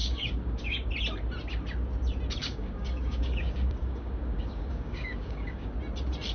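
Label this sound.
budgerigar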